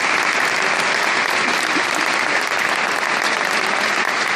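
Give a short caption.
Audience applauding.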